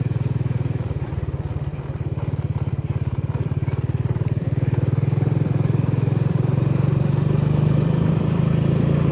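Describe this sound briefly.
Small motorcycle engine running under way, with wind and road noise rushing over the microphone.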